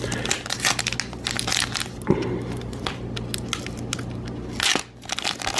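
Foil Pokémon card booster pack crinkling and crackling in the hands as it is worked open, with a louder tearing rip of the foil a little before five seconds in.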